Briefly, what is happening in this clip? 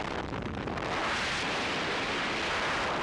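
Loud rushing wind on the microphone of a Quad City Challenger ultralight during its landing roll on grass, with the aircraft's engine noise mixed into the roar.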